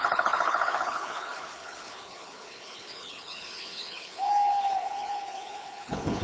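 A sudden rush of gas blasting out of a wall-mounted air-conditioner outdoor unit, throwing out a cloud of dust. It flutters with a rapid pulsing tone for about two seconds, then settles into a hiss that fades. A short high tone comes about four seconds in, and the sound cuts off suddenly near the end.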